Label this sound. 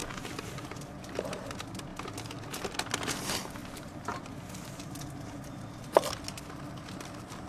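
frying pan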